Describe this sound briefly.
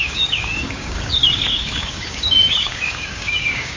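Small songbirds singing in rapid trills and chirps, phrase after phrase.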